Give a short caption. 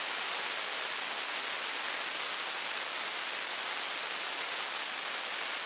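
F-15E's Pratt & Whitney F100 turbofan running at full afterburner in an enclosed engine test cell: a loud, steady hissing roar.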